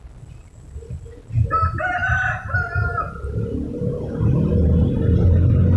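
A rooster crows once, about one and a half seconds in, a single call of under two seconds. It is followed by a low, steady rumble with a faint hum that grows and is loudest near the end.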